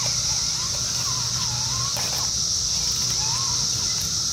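Birds giving short slurred whistled calls every second or so over a steady high drone of insects, with one sharp click about halfway through.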